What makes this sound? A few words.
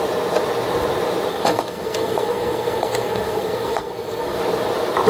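laptop bezel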